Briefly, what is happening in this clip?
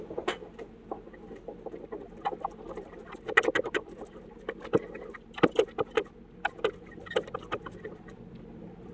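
Hand ink roller (brayer) rolling black lino-printing ink out on a plastic tray: an irregular sticky crackling patter from the tacky ink, in clusters.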